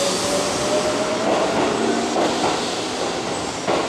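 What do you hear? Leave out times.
Keihan 6000-series electric train pulling out of a station: a motor whine rises steadily in pitch as it accelerates, while the wheels clack over rail joints faster and faster.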